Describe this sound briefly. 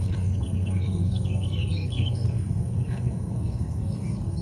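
Several songbirds chirping and trilling on and off, over a steady low hum and a thin, steady high whine.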